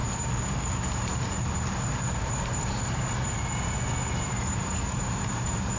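A steady, unbroken high-pitched trill over a low hum, with nothing else happening.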